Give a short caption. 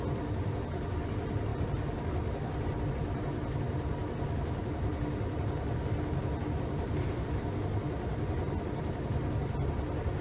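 Richpeace CNC heating-wire sewing machine running: a steady mechanical hum from the sewing head and gantry drives, with a few steady tones held over it.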